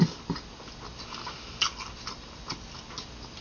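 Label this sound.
human humming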